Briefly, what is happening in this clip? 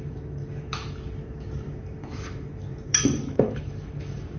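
A person eating chicken biryani by hand: wet mouth clicks and chewing, and fingers working rice on a plate, with a few louder knocks against the plate. A steady low hum runs underneath.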